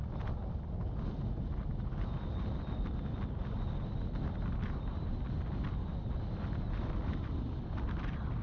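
Wind buffeting the microphone over the steady low rumble of a moving vehicle on the road.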